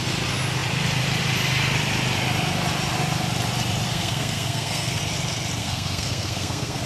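An engine running steadily at a constant speed, a low even hum.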